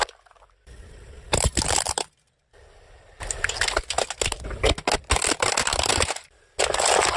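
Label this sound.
crushing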